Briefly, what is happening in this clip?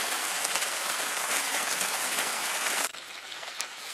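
Small woodland brook trickling and splashing over a little drop between stones: a steady rush of running water.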